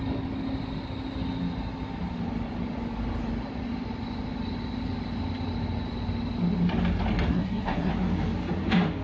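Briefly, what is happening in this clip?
Caterpillar backhoe loader's diesel engine running steadily as the rear bucket digs in a trench.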